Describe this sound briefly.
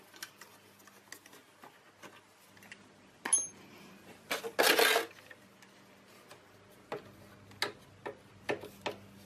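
Small hand-tool clicks and ticks as a hex key works screws loose on a motorcycle's side cover.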